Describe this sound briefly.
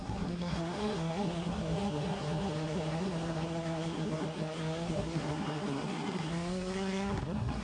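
DJI Phantom 2 quadcopter's electric motors and propellers whirring, heard from the camera on the drone itself.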